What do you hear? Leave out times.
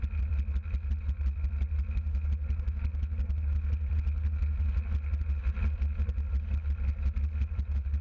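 Derny pacing motorbike's small engine running steadily at track speed, a constant drone with heavy wind rush on the microphone.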